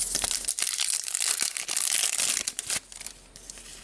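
A trading card pack's wrapper being torn open and crinkled, a dense crackling with sharp snaps for about three seconds, then quiet.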